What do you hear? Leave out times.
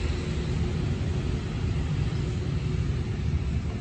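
Steady low outdoor rumble.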